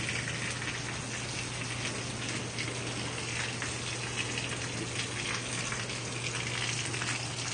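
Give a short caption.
Heavy rain falling steadily, with runoff pouring off the porch roof edge and splashing onto the concrete.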